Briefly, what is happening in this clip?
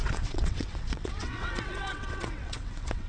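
Running footsteps on the ground, a quick run of irregular short thuds.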